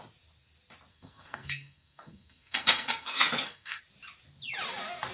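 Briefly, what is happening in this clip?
Plates and cutlery clattering as a plate is handled at the kitchen counter.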